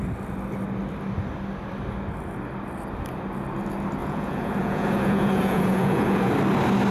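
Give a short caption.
Car engine hum and road traffic noise.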